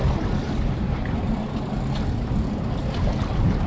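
Steady low rumble of a boat at sea, with wind buffeting the microphone.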